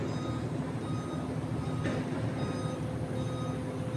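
Low-loader truck reversing: its diesel engine runs steadily while the reversing alarm beeps over and over.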